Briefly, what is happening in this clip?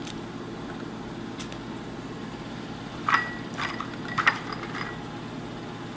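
Steady low hum of kitchen background noise.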